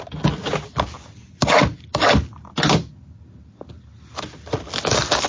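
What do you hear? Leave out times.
Cardboard trading-card blaster box being handled, with a few sharp knocks.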